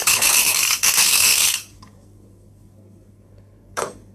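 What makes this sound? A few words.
toy fishing reel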